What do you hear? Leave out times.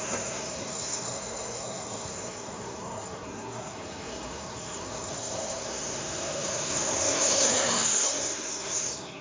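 Electric ducted fan of a Freewing L-39 RC jet whining in flight, with a high-pitched tone and several overtones.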